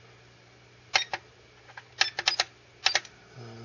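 Plastic push buttons on a SkyRC MC3000 battery charger clicking as they are pressed: several short clicks in three quick runs, about a second apart, stepping through the charger's program menu.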